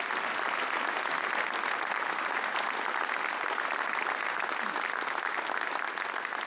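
Audience applauding, a dense clapping of many hands that dies away near the end.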